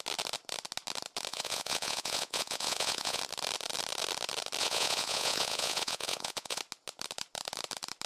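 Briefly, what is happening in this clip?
Black Cat Neighbor Hater ground fountain crackling.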